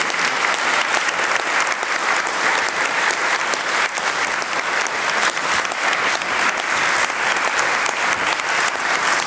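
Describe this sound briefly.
Audience applauding steadily, a dense, even clapping sustained without a break.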